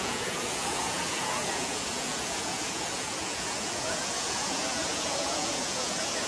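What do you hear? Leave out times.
Steady rush of a waterfall, with many people's voices chattering over it.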